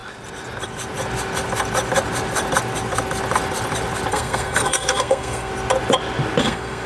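Billet aluminium oil catch can cup being unscrewed by hand from its threaded top: a continuous scraping rub of the threads and O-ring with many small rapid clicks.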